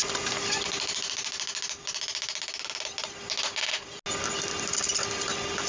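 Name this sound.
router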